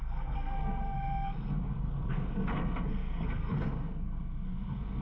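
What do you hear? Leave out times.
Garbage truck running with a steady low rumble.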